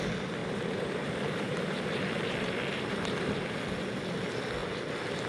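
Steady rushing noise of a camping gas stove burning under a pan of meat and bean sprouts simmering in its juices. It cuts off suddenly near the end.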